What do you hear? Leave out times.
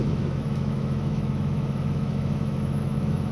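Cabin noise inside a Northern Ireland Railways CAF Class 3000 diesel multiple unit running at speed.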